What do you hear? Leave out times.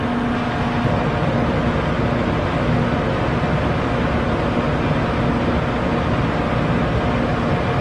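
Shopsmith Mark V 520's motor running its sanding disc at a reduced speed of about 1,300 rpm, a loud, steady hum with the rush of a southern yellow pine round being sanded round against the disc.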